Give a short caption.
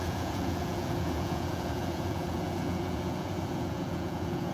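Kubota DC-105X combine harvester working a rice field.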